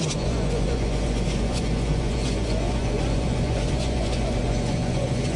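Excavator's diesel engine idling steadily, with scattered short clicks and scrapes as a tool chips caked mud off the track's travel-motor hub.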